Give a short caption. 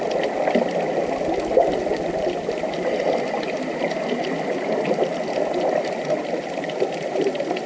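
Running water making a steady rushing, trickling sound.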